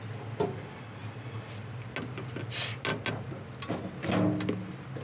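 Metal parts of an excavator's radiator and cooler plumbing knocking and clanking as they are handled, with about six separate knocks. The loudest, about four seconds in, rings briefly. A low steady hum runs underneath.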